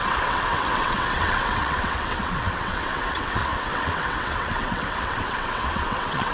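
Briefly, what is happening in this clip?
Steady rush of whitewater rapids, with a heavy low rumble of wind and water buffeting the microphone.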